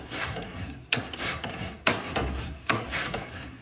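Barnes foot-powered tenoning machine cutting a tenon, its top and bottom cutters shaving the wood on each treadle stroke, about one stroke a second. Each stroke is a sharp clack followed by a short shaving hiss.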